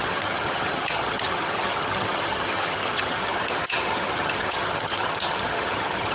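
Shell of a cooked mud crab being cracked and pulled apart by hand: a string of short, sharp cracks and snaps, the loudest about four seconds in, over a steady faint hiss.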